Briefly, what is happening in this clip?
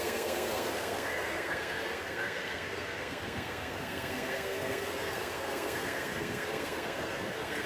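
Amtrak Superliner bilevel passenger cars rolling past on the rails: a steady rumble of wheels on track, with a faint high wheel squeal now and then.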